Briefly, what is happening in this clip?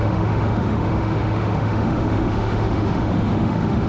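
Aerolite 103 ultralight's two-stroke engine running steadily in cruise flight, with wind rushing over the airframe and microphone.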